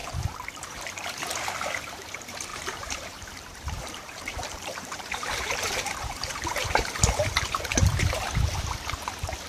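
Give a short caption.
Shallow tidal river water trickling and lapping over stones at the water's edge: a steady wash of small splashes and drips.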